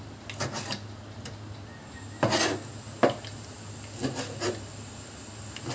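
Kitchen knife cutting goat offal on a plastic cutting board: a handful of rasping strokes of the blade scraping the board, with one sharp knock of the knife a little past two and a half seconds in.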